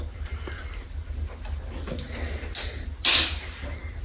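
Small clicks and ticks of boiler ignition electrode leads and their plastic connectors being handled and pushed into place, with two sharper clicks a little past halfway, the second the loudest, over a faint low hum.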